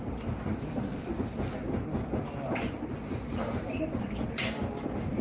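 Low, steady room rumble of a small restaurant, with a few light clicks of tableware, the sharpest about four and a half seconds in.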